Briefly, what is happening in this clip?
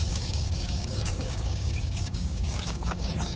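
Aerosol spray can of gloss clear coat hissing as it is sprayed in passes onto a 3D-printed helmet dome, over a low steady rumble.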